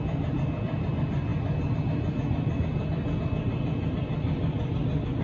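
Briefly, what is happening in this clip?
Steady low hum and rumble of an AC electric locomotive's running equipment heard inside its cab, with a faint high whine over it.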